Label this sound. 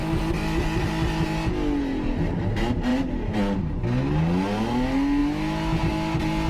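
car engine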